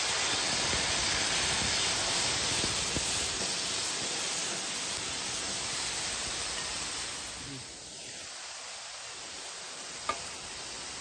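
Wet, marinated pork cubes sizzling in a steady hiss on a flat-top griddle heated to about 475–500°F as they are dropped on from a wire strainer spoon. The sizzle eases a little about seven and a half seconds in.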